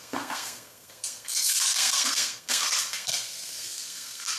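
Rustling and crackling of a peel-and-stick vinyl tile and its backing paper being handled and peeled off, with a few light knocks. The loudest part is a burst of about a second near the middle.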